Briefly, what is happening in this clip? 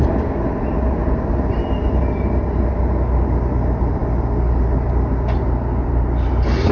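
Low steady rumble.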